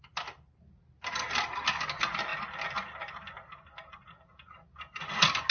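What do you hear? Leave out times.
Small plastic balls rolling and rattling through the plastic tubes of a building-block marble run, one run after another.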